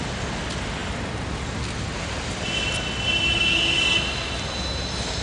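Steady outdoor city background: the hum of distant road traffic. A brief high-pitched tone rises above it about three seconds in and lasts a little over a second.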